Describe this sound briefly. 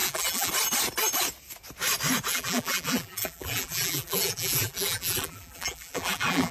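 Farrier's rasp filing across a horse's hoof sole in fast, rough back-and-forth strokes.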